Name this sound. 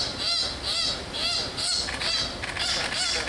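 animal calls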